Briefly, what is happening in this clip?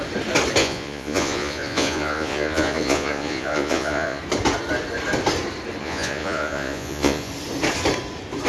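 Passenger train coaches rolling slowly past close by, their wheels clicking and clattering on the track in a steady, dense run of knocks.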